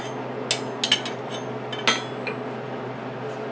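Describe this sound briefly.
Forging hammer tapping a steel bar's bent loop over the horn of a small stake anvil, the tip cooled in water.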